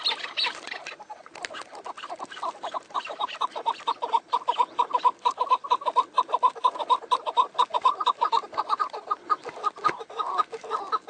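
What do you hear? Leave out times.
Chukar partridge calling: a rapid, unbroken run of short repeated notes.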